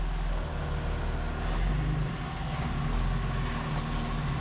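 Four-wheel-drive off-road truck's engine running, its revs shifting a little as it works over rough ground.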